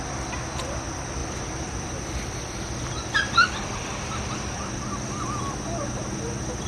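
Steady high-pitched drone of insects in summer grass, with two quick high squeaks about three seconds in.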